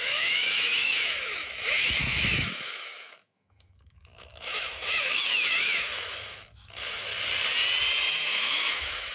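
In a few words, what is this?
drill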